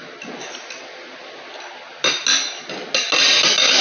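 Knife and fork clinking and scraping against a glass plate while fried chicken is cut. The first two seconds hold only a few light clicks; sharp clinks start about two seconds in, and a dense spell of scraping comes near the end.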